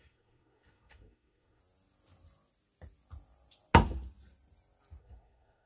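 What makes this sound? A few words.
knife chopping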